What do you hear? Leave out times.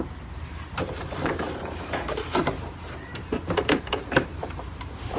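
Pinned cotton fabric being handled and positioned on a sewing machine bed before stitching.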